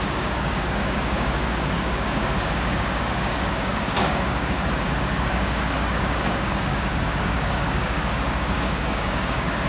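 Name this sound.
waves on deck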